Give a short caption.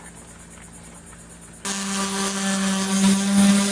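Plastic putty knife spreading marine filler over a fiberglass hull patch.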